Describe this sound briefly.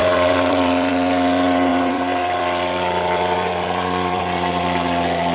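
Portable pulse-jet thermal fogger running steadily while it pours out insecticide fog, a constant loud drone with little change in pitch.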